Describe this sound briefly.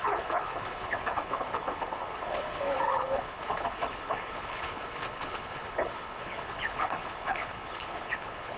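A flock of brown hens clucking and calling softly now and then while feeding, with scattered sharp taps and clicks of beaks pecking grain off the ground.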